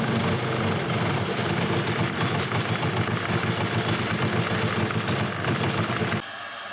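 Fisher & Paykel washing machine lying on its side, its Smart Drive motor turning the drum with an old VCR and 12-volt batteries inside, which clatter and bang loudly as a very unbalanced load. About six seconds in it cuts to a quieter, steady machine hum.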